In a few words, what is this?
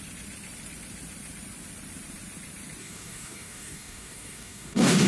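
handling noise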